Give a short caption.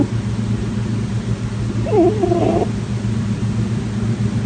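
Domestic cat snoring in its sleep.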